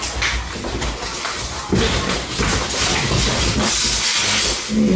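Cardboard shipping box being handled and opened at the top: scattered light knocks and scrapes of cardboard.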